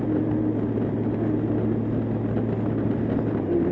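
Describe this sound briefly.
Honda Gold Wing's flat-six engine droning at a steady cruise, with a continuous hiss of road and wind noise.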